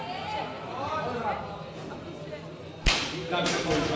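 A 170 kg loaded barbell is set back into the bench press rack: a sudden loud clang of the bar on the uprights about three seconds in, with a second, smaller knock just after. Voices come before it.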